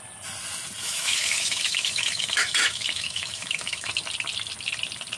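Khaja dough pieces deep-frying in hot oil in an aluminium kadai: a dense crackling sizzle that grows louder about half a second in, with two sharp clicks near the middle. It cuts off abruptly near the end.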